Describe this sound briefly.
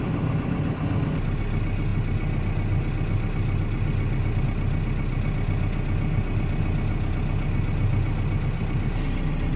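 Volvo EC140 excavator's diesel engine running steadily, heard loud and close from beneath the machine with a strong low hum.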